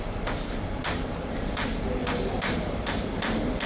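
Chalk on a blackboard while an equation is written: a faint, irregular run of short clicks and taps, about two a second.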